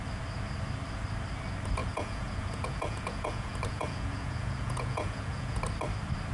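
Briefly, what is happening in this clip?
Computer mouse clicking at irregular intervals, single clicks and quick double clicks, over a steady low background hum.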